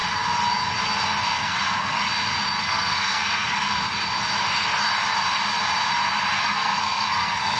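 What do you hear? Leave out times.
Ilyushin Il-76 cargo jet taxiing, its four turbofan engines running at low power with a steady, high whine over a broad jet rush.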